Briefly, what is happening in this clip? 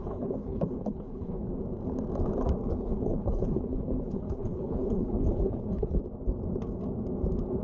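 Wind buffeting a handlebar-mounted camera microphone over the tyre noise of a road bike rolling along an asphalt path, a steady low rumble.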